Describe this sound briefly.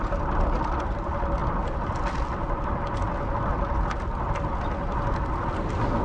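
Steady rush of wind and road noise from riding in traffic, with a thin steady hum and a few faint clicks.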